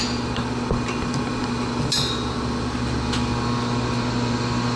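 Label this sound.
hammer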